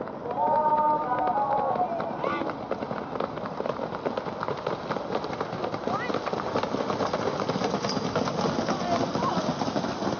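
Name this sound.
horse hooves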